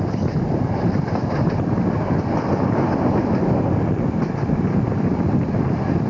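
Passenger train running at speed, heard from an open coach window: a steady rumble of wheels on the rails mixed with wind buffeting the microphone.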